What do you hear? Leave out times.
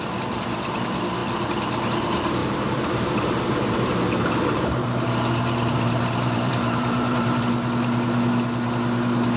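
Panasonic NA-F180P7T top-load washing machine running its cycle with a king-size comforter inside.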